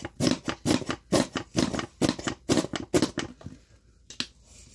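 A plastic squeeze bottle of barbecue sauce being shaken and squeezed upside down over a pan, sputtering out its last sauce in about two squirts a second. It stops about three and a half seconds in.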